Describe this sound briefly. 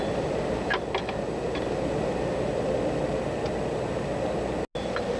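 Light metallic clinks and taps of a steel camshaft pulley holder being handled and set against the engine.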